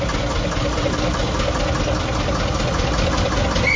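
Narrow-gauge industrial diesel locomotive engine running at low speed with a steady chugging beat as it approaches. Near the end a single high, steady toot starts.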